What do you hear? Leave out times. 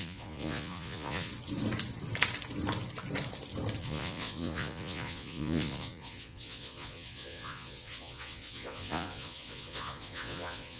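Wooden spoon stirring and mashing soft, wet rice in a stone-coated cooking pot: irregular wet sloshing with small knocks of the spoon against the pot.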